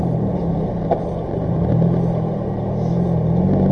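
A car's engine running at low speed with road noise, heard from inside the cabin, its low tones shifting gently as it drives. A single short click about a second in.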